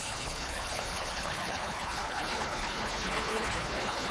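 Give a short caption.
Street traffic noise: a steady wash of passing road vehicles.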